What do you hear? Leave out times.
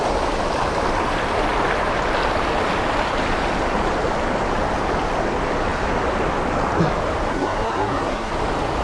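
Water pouring down a rocky waterfall close by: a loud, steady rush of water noise that does not let up.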